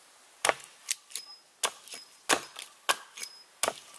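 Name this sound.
hatchet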